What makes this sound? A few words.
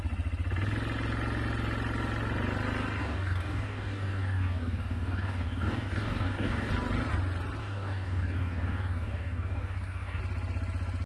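ATV engine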